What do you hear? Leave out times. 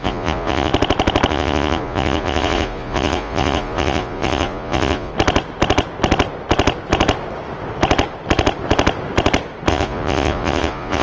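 Paintball markers firing rapid strings of shots.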